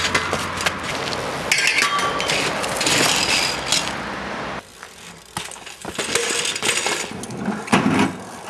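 BMX bike crashes: metal clanks and clattering as the bike hits the ground, with a short metallic ring about one and a half seconds in and a steady rolling noise before it. Several hard knocks come near the end.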